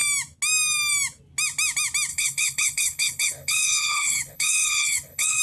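Primos Squirrel Buster squirrel call blown by mouth on its distress setting, imitating a squirrel in distress. It gives high, pitched squeals: three long ones of about two-thirds of a second each, then a quick run of about a dozen short squeals, then three more long ones, each dropping slightly in pitch at its end.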